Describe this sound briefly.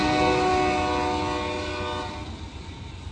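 Union Pacific diesel locomotive sounding its air horn.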